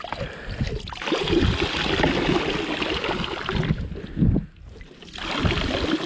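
Water running and splashing out of a perforated plastic-bottle fish trap as it is pulled from an ice hole, in two spells with a short lull between, with scattered knocks from handling the bottle.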